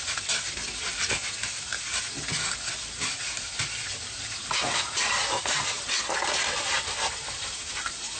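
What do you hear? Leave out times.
Steel trowel scooping and spreading wet cement mortar onto a brick rim, in irregular short scrapes and taps of metal on gritty mortar and brick, with a few longer scraping passes.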